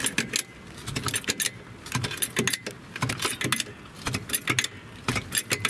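Trolley jack being pumped to raise the car: a run of irregular metallic clicks and clanks from the handle and mechanism.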